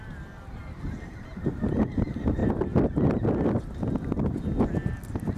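A horse galloping on an arena's dirt surface: hoofbeats that grow louder from about one and a half seconds in as it comes closer.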